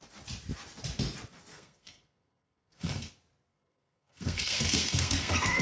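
A dog's noises in short bursts, ending with a wavering whine.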